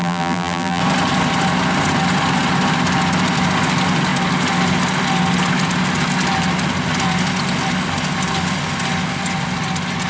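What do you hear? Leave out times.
Kubota tractor's diesel engine running steadily under load as it drives a rotary tiller through the soil.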